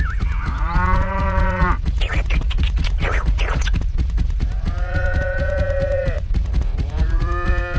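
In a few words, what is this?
cow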